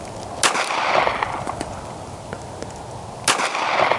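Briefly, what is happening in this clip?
Ruger LCP .380 pocket pistol fired with a deliberately limp wrist to test for stovepipe jams.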